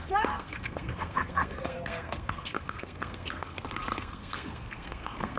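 Pickleball paddles striking the hard plastic ball: many sharp, irregular pops from this court and the neighbouring courts, with voices of players in the background.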